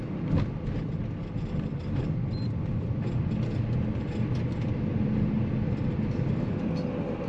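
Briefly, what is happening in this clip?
A vehicle driving at low speed, heard from inside the cab: steady engine and road rumble.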